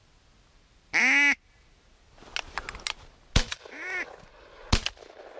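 A loud single quack, then two shotgun shots about a second and a half apart, with a softer quack between them. The shots bring down a duck.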